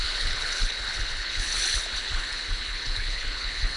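Breaking surf washing in over a shallow coral reef flat, a steady hiss of foaming water, with irregular low buffeting of wind on the microphone.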